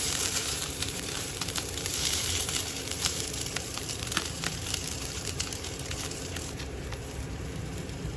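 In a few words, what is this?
frying food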